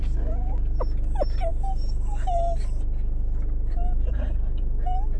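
Dog whimpering in short, high whines, about seven of them, over a steady low car-engine hum.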